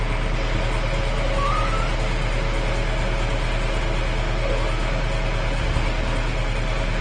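Steady low mechanical hum, with a faint short rising squeak about one and a half seconds in.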